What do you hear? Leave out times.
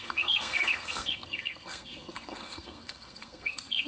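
Small birds chirping in short bursts of quick high notes, several times, over close chewing and mouth clicks from someone eating meat.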